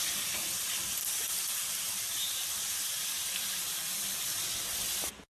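Batter-coated spiral potatoes on sticks frying in a little oil, a steady soft sizzle, with a light tap about half a second in. The sound cuts off abruptly near the end.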